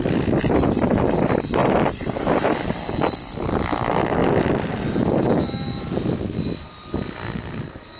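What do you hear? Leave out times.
ATOM 7HV electric RC helicopter flying aerobatics: its main rotor blades swish in loud surges that rise and fall with each manoeuvre, together with a gliding whine from the brushless motor and drivetrain.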